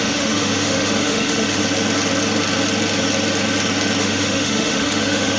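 Single-phase capacitor-run induction motor running under load with its coupled load machine, giving a steady hum at about 1440 rpm.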